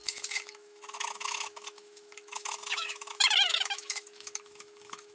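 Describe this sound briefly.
Hand saw and chisel working a small piece of hardwood held in a bench vise: short rasping strokes.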